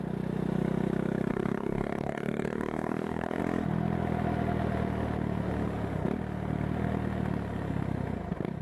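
Husqvarna Svartpilen 401's single-cylinder engine through an Arrow Pro Race aftermarket exhaust, its note climbing steadily for about four seconds as it accelerates. The note then drops abruptly and runs lower, with two sharp cracks near the end.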